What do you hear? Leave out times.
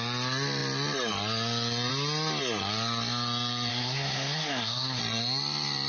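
Small chainsaw engine running hard and cutting into a pulai tree trunk.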